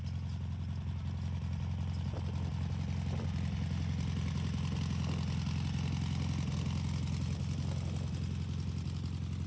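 A car engine idling steadily, a deep, even rumble.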